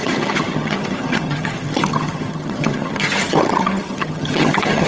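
Tennis ball struck back and forth in a clay-court baseline rally: four sharp racquet hits, one every second or second and a half.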